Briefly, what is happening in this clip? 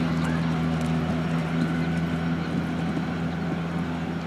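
A steady low mechanical drone holding two constant pitches, like a running engine or motor.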